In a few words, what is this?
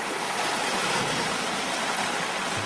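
ocean current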